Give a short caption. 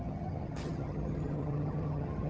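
Interior of a Nova Bus LFS articulated diesel city bus under way: the diesel engine drones steadily with road noise.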